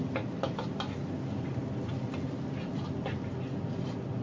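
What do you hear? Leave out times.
Metal spatula scraping and clicking against an iron wok as egg fried rice is stir-fried, the rice sizzling steadily underneath.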